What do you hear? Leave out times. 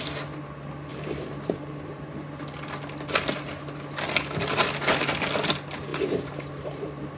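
Clear plastic grow bag crinkling and rustling in irregular bursts as coco coir is scooped into it by gloved hands, with small knocks and clicks. A steady low hum sits underneath.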